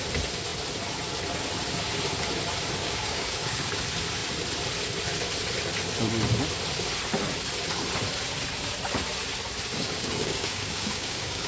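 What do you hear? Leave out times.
Water running steadily from a hose onto a wet fish-cleaning board, with a few short knife clicks and scrapes as a rockfish is scaled and gutted.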